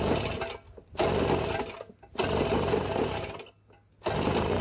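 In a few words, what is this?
snowblower engine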